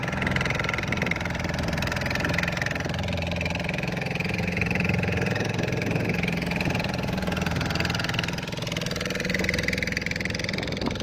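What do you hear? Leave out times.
A small fishing boat's engine running steadily under way, with a constant rush of wind and water over it.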